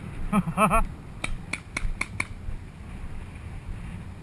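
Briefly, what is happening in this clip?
Paintball markers firing a quick string of about five sharp shots, just after a short shout.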